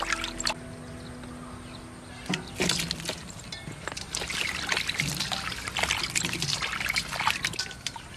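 Hands stirring and rinsing meatballs in water in a stainless steel basin: irregular sloshing and splashing, with water trickling off. The splashing starts about two and a half seconds in and thins out near the end.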